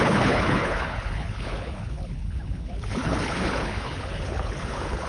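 Small waves washing up onto a pebble beach, two soft swells of surf about three seconds apart.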